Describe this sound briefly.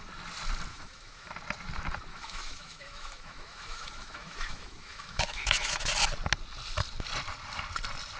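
Feet wading and splashing through shallow, muddy stream water in irregular sloshing steps.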